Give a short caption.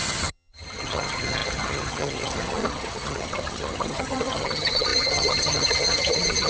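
Water trickling from bamboo spouts into a shallow spring pool.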